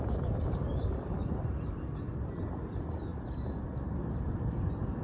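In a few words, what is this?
bird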